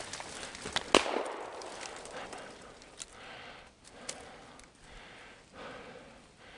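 Footsteps crunching through snow and dry brush, with twigs snapping sharply about a second in, then steady steps about once a second.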